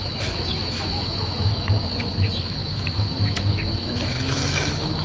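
Insects droning in a steady high-pitched tone, with scattered short clicks and crunches as a cooked river prawn's shell is bitten and chewed.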